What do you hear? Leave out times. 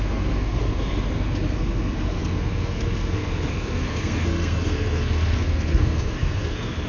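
Mahindra Bolero pickup running at low speed in town traffic, heard inside the cab: a steady low engine and road rumble.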